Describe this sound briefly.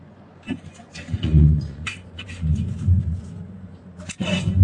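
Forging manipulator running and rumbling as it grips and turns a hot steel block.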